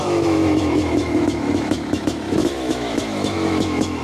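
1997 Honda CR500's single-cylinder two-stroke engine running at a lumpy idle, its pitch settling down a little over the first second and a half, with sharp irregular pops several times a second.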